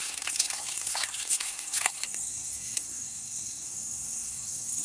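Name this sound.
knife cutting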